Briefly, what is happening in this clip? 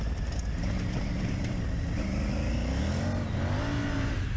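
Triumph Tiger 900 Rally Pro's inline three-cylinder engine under way on sand, its pitch climbing under throttle and dropping at each gear change, several times over. A heavy wind rumble on the helmet-mounted microphone runs underneath.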